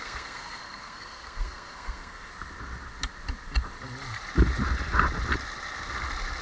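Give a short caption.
Water rushing steadily down a fiberglass water-slide chute.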